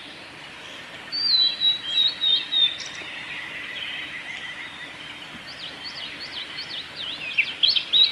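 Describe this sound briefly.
Male blue-and-white flycatcher singing.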